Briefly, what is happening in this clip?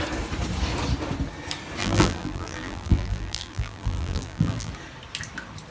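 Scattered faint clicks and taps of water dripping between the rocks of a small cave, mixed with scuffs of movement on rock.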